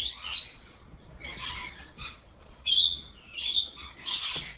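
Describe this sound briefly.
Small cage birds chirping and chattering in quick, high-pitched bursts again and again.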